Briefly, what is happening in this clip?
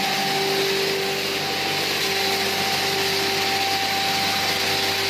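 ACM pulverizer mill running steadily while grinding maize into powder: a continuous machine hum with a steady whine over an even rush of air and grain.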